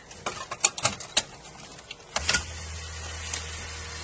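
Clicks and knocks of a clear plastic cover being handled and fitted back into a pachislot machine's cabinet. A steady low hum starts about two and a half seconds in.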